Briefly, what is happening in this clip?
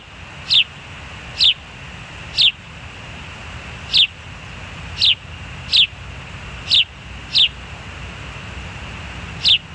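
Osprey calling on the nest.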